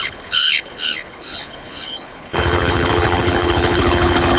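A few short, high calls, birds over the water, then about two and a half seconds in a sudden cut to a helicopter running in flight, heard from inside the cabin: a loud, steady engine and rotor sound with an even pulse.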